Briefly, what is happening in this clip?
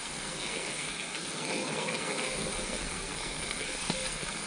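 Inflatable kayak on a river: a steady wash of moving water with a few faint paddle splashes.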